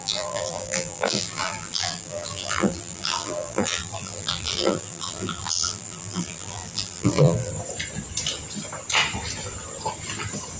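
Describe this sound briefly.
Close-up eating sounds: wet chewing and mouth clicks of several people eating fried fish balls and kikiam, with forks tapping on a plastic container, in many quick irregular clicks.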